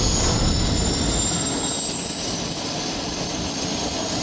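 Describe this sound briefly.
GE turboprop engine of a Beechcraft King Air 90 starting up: a turbine whine climbs steadily in pitch as the engine spools up and the propeller begins to turn.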